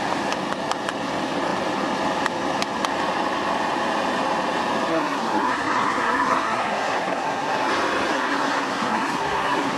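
Buffalo brain masala frying in a hot pan: a loud, steady sizzle with a few scattered sharp clicks.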